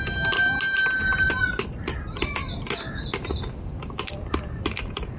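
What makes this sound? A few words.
phone handling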